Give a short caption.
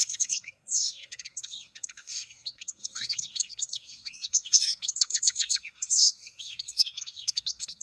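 European goldfinch singing.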